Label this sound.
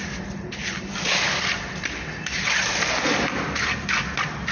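trowel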